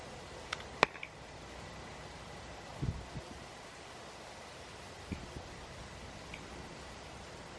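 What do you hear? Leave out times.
A slingshot bow shooting arrows.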